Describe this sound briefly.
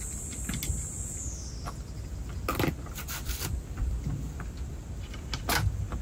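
Domestic cat eating from a shallow dish, faint.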